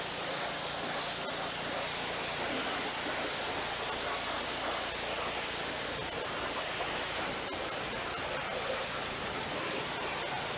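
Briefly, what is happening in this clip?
A steady spraying hiss from a nozzle used in cleaning a truck's engine bay.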